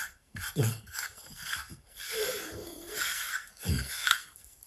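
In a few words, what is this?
dog breathing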